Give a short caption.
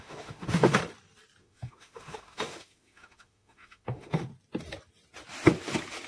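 Plastic wrapping crinkling and rustling in irregular bursts as a cordless handheld vacuum cleaner is handled in its box.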